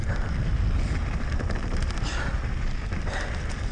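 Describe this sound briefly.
Mountain bike riding fast down a dirt trail: wind rushing over the camera microphone and tyre noise on the dirt, with frequent irregular clacks and knocks from the bike rattling over bumps.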